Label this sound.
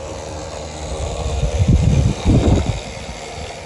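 model train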